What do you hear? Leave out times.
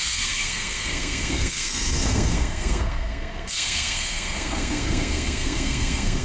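Loud compressed-air hiss aboard an Odakyu 1000 series electric train standing at a station, with a few low thumps.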